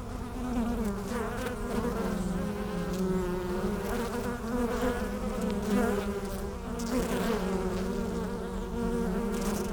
Berlin, Alter Garnisonsfriedhof, cemetery, busy bees on a sunny afternoon in early spring
(Sony PCM D50, Primo EM172)